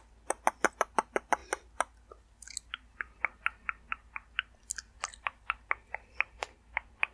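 Close-miked dry mouth sounds: a fast, even run of tongue and lip clicks, about five a second. About halfway through they slow a little and turn duller.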